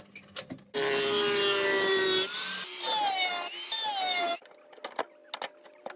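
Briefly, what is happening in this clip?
Angle grinder with a flap disc grinding steel in two loud bursts, its whine wavering under load.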